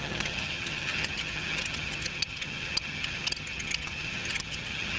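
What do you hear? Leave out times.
Sport motorcycle cruising on a wet road, heard from a bike-mounted camera: wind rushing and crackling over the microphone, with a steady engine tone underneath that slowly drops in pitch.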